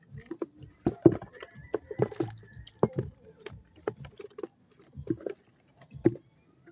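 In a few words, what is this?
water splash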